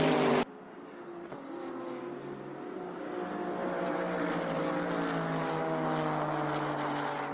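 Race car engines running hard on a circuit; the sound cuts off abruptly about half a second in. Then the liquid-hydrogen-fuelled Toyota Corolla race car's engine passes at high revs, its pitch slowly falling as it grows louder and then fades near the end.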